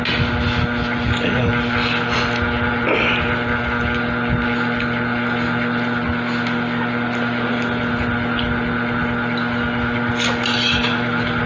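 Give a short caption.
A steady electrical motor hum with an even, unchanging pitch, with scattered short clicks of a spoon and fork against plates and quiet eating sounds.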